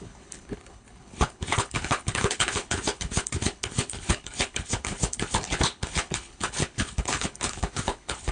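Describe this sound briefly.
A deck of tarot cards being shuffled by hand: a quick run of soft card flicks and slaps.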